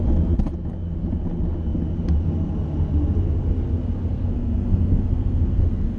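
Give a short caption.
Steady low rumble of wind and road noise on a camera carried on a moving bicycle in city streets.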